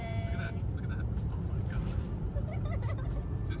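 A moving car's steady low road and engine rumble heard from inside the cabin. A drawn-out voice trails off in the first second.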